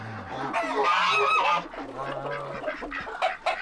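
A flock of domestic geese honking, with repeated calls and the loudest about a second in, and a few sharp clicks near the end.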